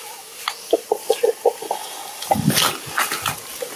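A quick run of about six short pitched animal calls about a second in, followed by rustling and crackling of dry leaf litter with soft thuds.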